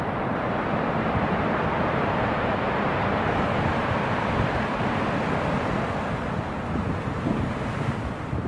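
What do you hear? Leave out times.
Surf breaking and washing over a stony, rocky shore, with wind blowing on the microphone: a steady, loud wash of noise that starts abruptly.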